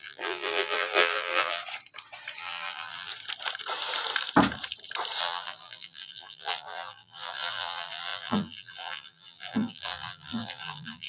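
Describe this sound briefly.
Tap water running and splashing into a plastic bucket onto a bed of wet filter material. The splashing comes and goes, with a few short knocks.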